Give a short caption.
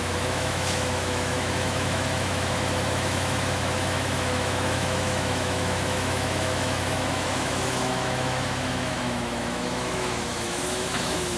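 Hitachi Zaxis 670LCR excavator's Isuzu six-cylinder diesel running under working load, its note wavering slightly as the hydraulics swing and dig.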